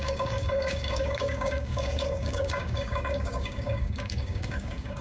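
Soapy water being stirred by hand in a plastic basin, with small irregular splashes and drips.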